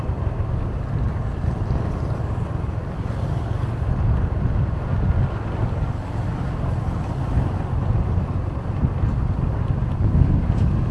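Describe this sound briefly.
Steady low rumble of road and wind noise from a moving vehicle, with other traffic passing now and then.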